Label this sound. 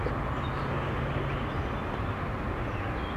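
outdoor ambience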